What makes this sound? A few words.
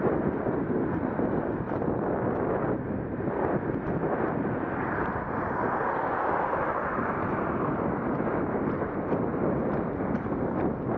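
wind noise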